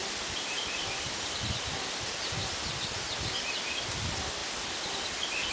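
Small songbirds giving faint, short high chirps in three brief clusters over a steady outdoor hiss, with a few soft low thumps.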